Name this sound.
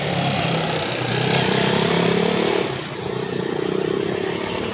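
motorcycle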